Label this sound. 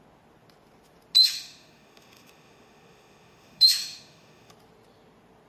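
cockatiel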